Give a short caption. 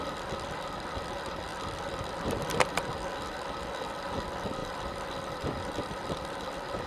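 Road bicycle in motion heard through a camera mounted on the bike: a steady mechanical hum of tyres and drivetrain on asphalt.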